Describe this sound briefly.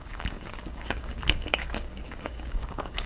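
A person chewing raw salmon sashimi: wet mouth sounds and small clicks throughout.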